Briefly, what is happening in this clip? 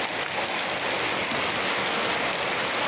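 Heavy hail mixed with rain pelting wet pavement and surfaces in a dense, steady patter, the sound of a strong hailstorm.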